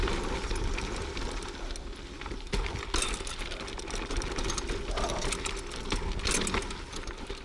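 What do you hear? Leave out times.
Mountain bike rolling along a rocky dirt singletrack: tyres on dirt and stones, with the bike rattling and clicking over bumps and a few sharper knocks, over a steady low rumble of wind on the camera microphone.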